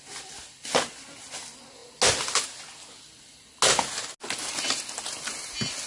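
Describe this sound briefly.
Sharp knocks of a tool striking wood, about eight loud blows at irregular intervals, as in coop repair work.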